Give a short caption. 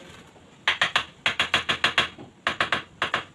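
A fast run of sharp taps on ceramic tile, a tile piece being knocked into place on the window frame's edge, with a few single clicks before and after.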